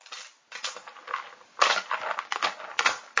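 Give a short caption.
A toy poodle scratching and pawing at a clear plastic treat container, trying to get at the treats.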